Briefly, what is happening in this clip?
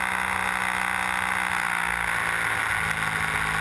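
Desert Aircraft DA-150 twin-cylinder two-stroke gas engine and propeller of a large-scale RC aerobatic plane, heard from the on-board camera with steady wind rush.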